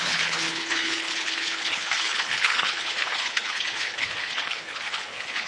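Wild boars trampling and rooting through dry leaf litter and dry grass close to a trail camera: a dense, steady crackling and rustling that cuts off suddenly near the end.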